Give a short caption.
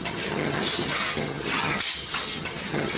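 Large old horizontal stationary engine running, with a regular, quick, hissing beat of strokes.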